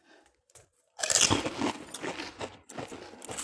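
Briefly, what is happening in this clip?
Crisp, hollow panipuri shells cracking as they are poked open.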